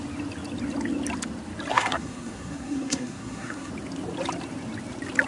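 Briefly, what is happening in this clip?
Underwater-style water ambience.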